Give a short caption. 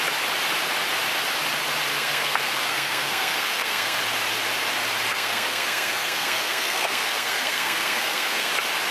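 Steady rushing of a river, with a few faint taps of a knife on a wooden cutting board as a bell pepper is sliced.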